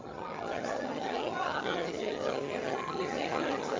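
Indistinct chatter of many voices talking at once, getting louder about half a second in.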